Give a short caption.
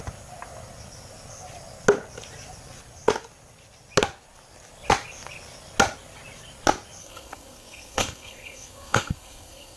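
Steel axe chopping into a wooden log.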